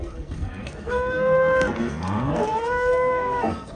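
Cattle mooing: two long calls of about a second each, the second one sliding up in pitch as it begins.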